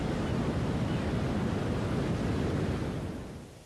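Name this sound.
ocean wind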